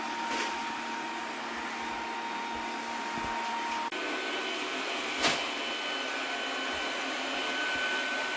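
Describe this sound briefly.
TP-Link Tapo RV30 Plus robot vacuum running, its suction fan giving a steady hum with a thin whine.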